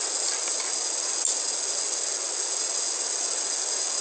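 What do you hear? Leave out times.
Scattered clicks of a computer mouse and keyboard.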